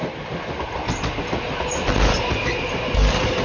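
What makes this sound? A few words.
sound effects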